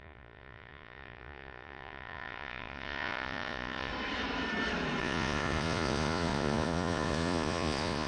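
Passenger jet flying low overhead near the runway, its engine noise swelling steadily from a faint rush to a loud roar that peaks near the end, with a thin high whine on top.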